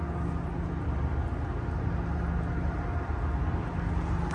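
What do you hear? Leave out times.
Diesel-electric freight locomotives (an ET44AH, SD70M and AC44CW) approaching from a distance: a low engine rumble that slowly grows louder.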